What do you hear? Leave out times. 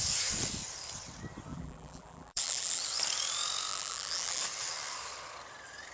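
Electric motor of a Team Associated B4.1 RC buggy, run off a 7.2-volt NiMH pack, whining as it speeds up and slows, with the pitch rising and falling.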